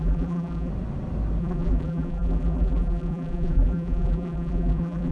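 Steady low rumble with a faint hiss, without distinct strikes or cutting strokes.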